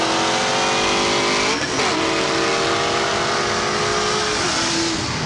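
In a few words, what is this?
car engine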